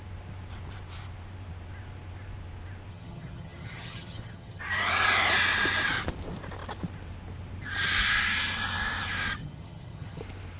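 Vultures feeding at a carcass give two harsh, hissing rasps about four and a half and seven and a half seconds in, each lasting about a second and a half.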